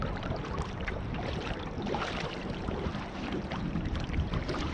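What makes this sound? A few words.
wind and water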